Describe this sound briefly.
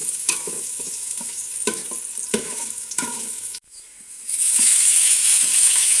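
Sliced garlic sizzling in hot oil in an aluminium pot, with a spatula scraping and knocking against the pot many times as it is stirred.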